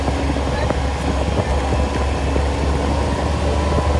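Open off-road vehicle driving along a dirt trail: its engine running steadily under a constant low rumble of wind and road noise.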